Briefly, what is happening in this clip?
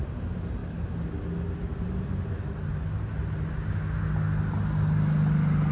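Cars running and driving through a parking lot over a steady low rumble.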